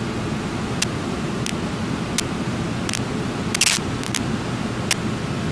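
Steady low rush of water pouring over Brooks Falls, with sharp irregular clicks every second or so and a brief louder crackle about three and a half seconds in.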